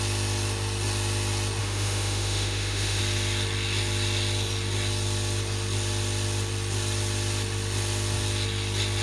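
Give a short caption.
Hot air gun running steadily, its blower motor humming at a constant pitch while it heats the solder of a flash memory chip on a circuit board.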